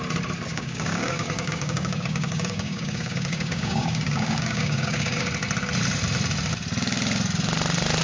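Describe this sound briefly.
Classic trials motorcycle engine running at low revs over rocky ground.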